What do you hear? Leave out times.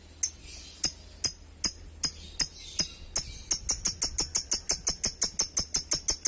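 Masked lovebird (blue mutation) chattering in its 'ngekek' trill, a fast string of sharp, high, evenly repeated notes.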